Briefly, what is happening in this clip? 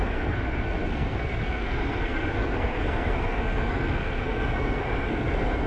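Loud, steady wind rush and road rumble from an e-bike coasting down a steep hill.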